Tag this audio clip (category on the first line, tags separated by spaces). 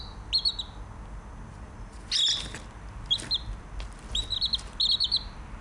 Sound effects > Animals
australia backyard bird birdcall birds birdsong brisbane field-recording nature queensland sandpiper spring suburban urban wood